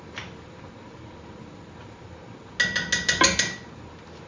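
Metal pots and pans being handled on a stovetop: a rapid run of clanks and clinks with a brief metallic ring about three seconds in, and another sharp clank near the end.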